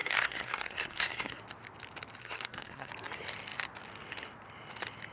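Retail packaging rustling and crackling in the hands as it is turned over and opened, busiest in the first second or so and thinning out afterwards.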